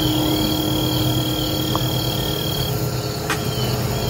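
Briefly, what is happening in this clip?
Crickets chirping in a steady repeating pattern.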